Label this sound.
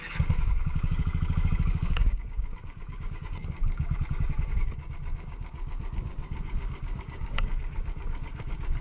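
motorcycle engine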